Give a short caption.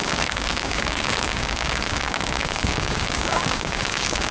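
Rain pattering on a taut hammock tarp overhead: a dense, irregular rattle of drops.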